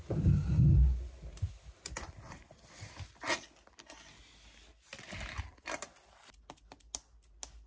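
Close handling noise: a muffled low thump or rub about half a second in, then a string of light clicks and taps.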